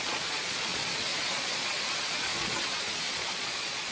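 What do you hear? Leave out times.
Torrential rain and hail in a violent storm, a dense, steady rushing downpour.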